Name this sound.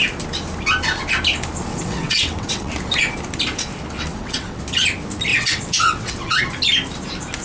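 cockatiel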